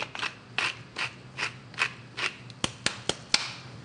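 Wooden pepper mill grinding black pepper: a rasping crunch repeated in even twists, about two or three a second, followed near the end by a few sharp clicks.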